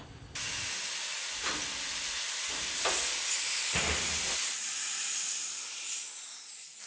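Sheet-metal workshop: a steady spraying hiss sets in sharply under half a second in, is loudest in the middle and fades out near the end. Under it come a few heavy machine thumps and clicks from the punching and press-brake work on the steel enclosure panels.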